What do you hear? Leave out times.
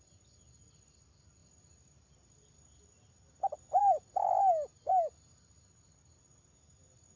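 Spotted dove cooing.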